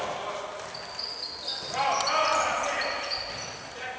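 Indoor futsal play in a sports hall: players shouting, short high squeaks and the knocks of the ball being kicked, echoing in the hall.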